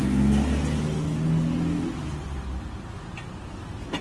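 A motor vehicle's engine running close by, loud for about two and a half seconds and then dying away. A couple of sharp clicks near the end.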